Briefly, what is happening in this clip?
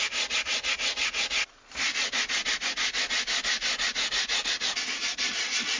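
Scrubbing brush worked rapidly back and forth over a wet, soapy leather car seat: a steady fast scratching rub.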